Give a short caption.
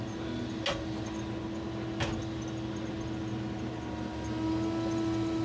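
Hydraulic timber crane working, heard from its cab.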